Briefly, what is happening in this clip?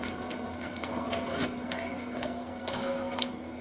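Close-miked eating sounds: mouth clicks and smacks from chewing soft pav and kebab, with fingers picking at food on a steel plate.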